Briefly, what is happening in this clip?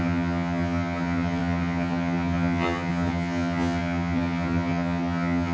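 Steady hum of a small motor running.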